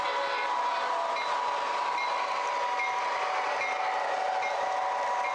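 MTH Premier O-gauge model passenger train running past on three-rail track: a steady rumble of wheels and motors with light, regular clicking. Its hum drops in pitch about halfway through as the locomotive goes by.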